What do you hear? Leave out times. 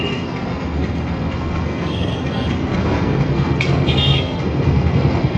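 Street traffic: a steady engine rumble with a few short horn toots, and two sharp clicks.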